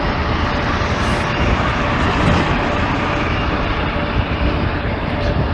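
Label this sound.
bus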